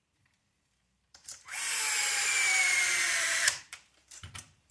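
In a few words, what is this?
power screwdriver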